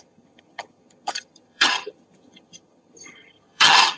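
Hands handling a clear hard-plastic card case on a tabletop, giving a series of sharp plastic clicks and taps. A louder, longer clatter comes near the end.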